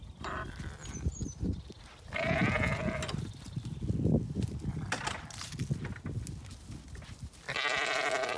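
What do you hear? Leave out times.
Zwartbles sheep bleating: three loud, wavering bleats come at intervals.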